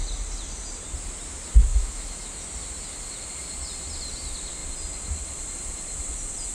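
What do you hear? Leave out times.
Outdoor ambience: a steady high-pitched chorus of insects, with birds chirping on and off. Low rumbles come and go on the microphone.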